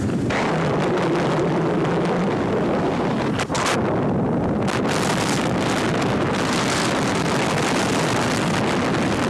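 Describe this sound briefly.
Steady wind rush on the microphone over the engine and road noise of a moving motorcycle.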